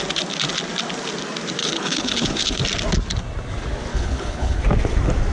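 A 2x2 speedcube being turned very fast: a dense run of plastic clicks for about three seconds, ending in a louder knock as the solve finishes. A few more knocks follow, over a low rumble that sets in partway through.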